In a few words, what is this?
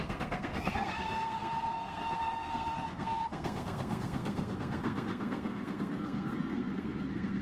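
steam train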